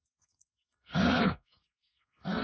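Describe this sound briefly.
Kangaroo grunting.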